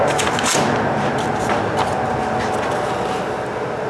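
A few sharp clicks within the first second, then a faint steady hum with a thin whine: the CNC Shark router's stepper motors jogging the spindle into position over the workpiece.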